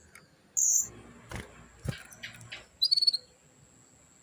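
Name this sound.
canary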